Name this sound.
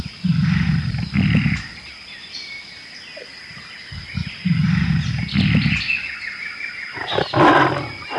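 big cat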